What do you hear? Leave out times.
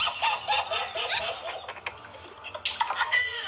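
A young child's high-pitched voice and laughter.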